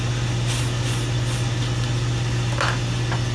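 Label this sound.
canvas handling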